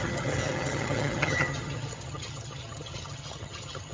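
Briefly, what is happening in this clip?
Wooden spoon stirring a milk-and-cheese sauce in a nonstick pot, with soft patter and simmering of the melting cheese.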